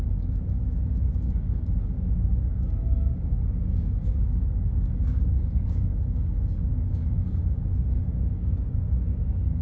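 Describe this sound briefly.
Ship's machinery running: a steady low rumble with a faint high tone above it, and a few faint clicks.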